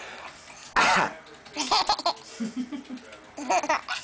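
An adult makes loud, fake coughing noises, the loudest about half a second in, and a baby laughs back in short bursts of laughter.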